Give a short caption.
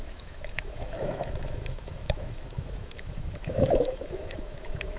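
Muffled underwater sound picked up by a GoPro in its housing: water sloshing and gurgling against the case, swelling and fading, with a few sharp knocks.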